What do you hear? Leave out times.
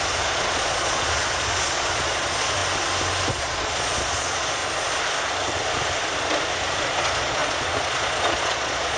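Diesel engines of a Cat 345D hydraulic excavator and a Cat 770 haul truck running steadily as the excavator digs and loads the truck.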